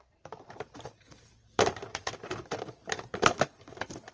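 Close handling noise on the recording device, with the lens and microphone covered by hand: a rapid, irregular run of clicks, taps and rustles, busier from about one and a half seconds in.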